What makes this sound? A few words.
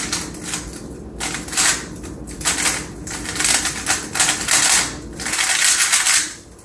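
speedcube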